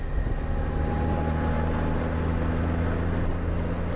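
Honda Gold Wing GL1800 flat-six engine running at a steady, even note while riding, under a constant rush of wind and road noise.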